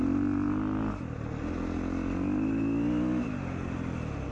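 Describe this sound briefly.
Motorcycle engine revving up and down again and again.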